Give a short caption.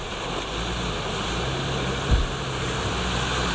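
Off-road SUV driving through a flooded, muddy track.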